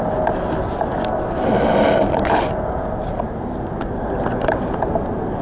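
Objects being handled and moved on a tabletop: a scrape about one and a half seconds in and several sharp clicks and knocks, over a steady hum with a faint steady tone.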